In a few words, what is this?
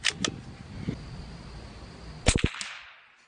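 rifle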